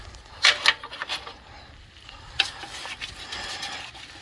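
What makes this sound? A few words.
ratchet wrench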